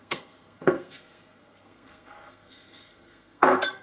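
Two sharp knocks about half a second apart, then a pause, then a louder metallic clatter with ringing near the end: metal kitchenware being handled on a countertop.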